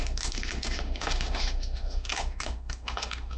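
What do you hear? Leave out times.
Clear plastic 2x2 coin pages in a three-ring binder crinkling and rustling as they are handled, with many quick irregular clicks and taps, over a steady low hum.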